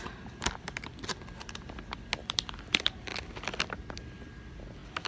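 Plastic packaging of bagged pet food crinkling and rustling as it is handled, in a run of short irregular crackles and clicks.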